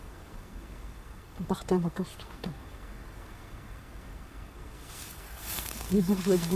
Agnès revient dans l'ancienne école, lieu de son enfance.
Dans le cadre de l’appel à projet culturel du Parc naturel régional des Ballons des Vosges “Mon village et l’artiste”